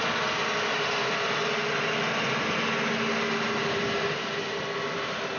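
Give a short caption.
John Deere R4045 self-propelled sprayer driving past across a field, its engine and drivetrain running loud and steady.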